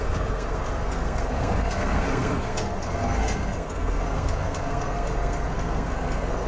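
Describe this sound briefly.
Diesel engine of an XCMG QY30K-I truck crane idling steadily just after a start, heard from inside the cab, with scattered light clicks.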